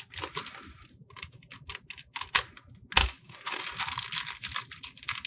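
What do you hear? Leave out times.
Handling and opening of a Beyblade X booster's cardboard box and the black plastic bag inside: irregular rustles, crinkles and clicks of card and plastic.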